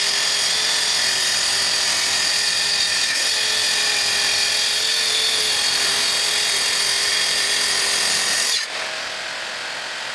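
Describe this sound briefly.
Track saw running and cutting along its guide rail through the slab tabletop, a steady loud high whine.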